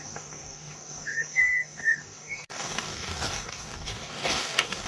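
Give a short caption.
Forest birds calling.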